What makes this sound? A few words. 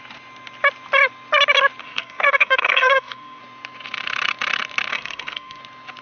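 hand saw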